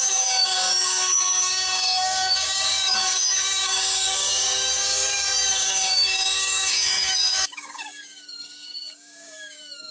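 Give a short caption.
Power tool sharpening a mower blade.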